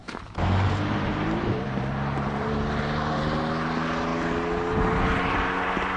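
A motor vehicle's engine running close by, a steady hum with road and rush noise, starting suddenly about half a second in and lasting several seconds, its pitch drifting slightly upward.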